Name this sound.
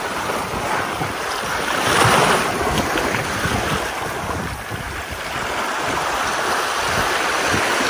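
ocean waves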